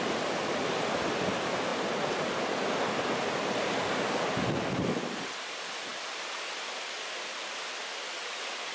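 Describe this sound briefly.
A flooded woodland stream, swollen by thaw and heavy rain, rushing through rapids as a steady loud roar of whitewater.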